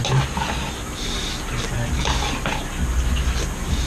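Someone eating cereal and milk: faint, scattered clicks of a spoon against the bowl, with quiet chewing, after a brief "mm".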